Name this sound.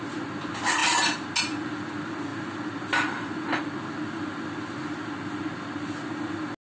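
cookware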